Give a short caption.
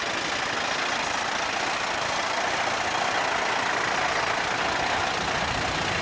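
Horse-drawn reaper cutting standing grain, its cutter bar and gearing clattering steadily.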